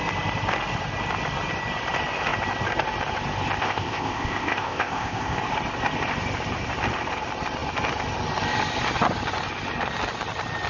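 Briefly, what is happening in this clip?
Engine of a small vehicle running steadily on the move, with road and wind noise.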